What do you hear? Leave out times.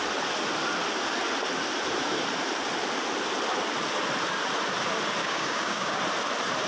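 Flash-flood water rushing fast down a dirt street, a steady, unbroken noise of muddy floodwater.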